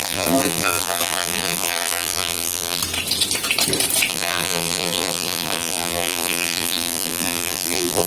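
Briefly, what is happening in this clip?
A slotted metal spoon scraping and clinking against an aluminium kadai and a large aluminium plate as fried fish are scooped out, over the hiss of oil sizzling in the pan.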